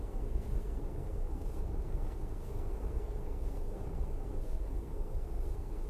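A car's engine and tyres heard from inside the cabin on a slow drive: a steady low rumble with a faint constant hum.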